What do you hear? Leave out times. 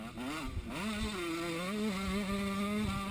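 Motocross bike engine at race pace, heard from a camera on the bike's handlebars: the revs climb and drop again and again as the rider works the throttle and shifts gears.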